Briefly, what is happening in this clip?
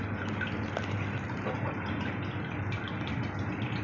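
Aquarium water trickling and dripping steadily with small crackling drips, over a low steady pump hum.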